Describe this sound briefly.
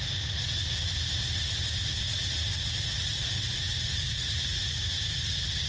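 Steady chorus of forest insects, a continuous high drone that does not change, over a low steady rumble.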